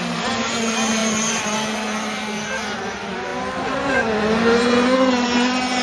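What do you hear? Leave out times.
Several 26–35cc two-stroke petrol RC racing boats running at full throttle, a loud, overlapping engine buzz. The pitch dips and recovers a few times as the boats pass and back off for the turns.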